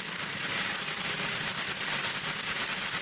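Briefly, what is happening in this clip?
KATO N-gauge 117 series model train running on layout track: a steady hiss and rattle of small wheels on rails and the motor.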